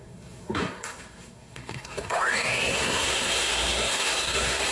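Handheld electric mixer switched on about two seconds in. Its motor whine rises as it spins up, then runs steadily with its beaters in a thick mascarpone and egg-yolk mixture. Two light knocks come before it starts.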